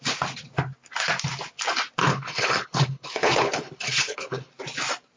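A box of 2017-18 Upper Deck SPx hockey cards being torn open by hand: a string of short, irregular tearing and rustling sounds of card stock and packaging.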